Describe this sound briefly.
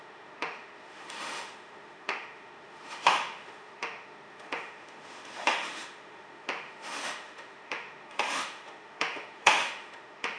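Chef's knife chopping whole wheat crackers into small bits on a cutting board.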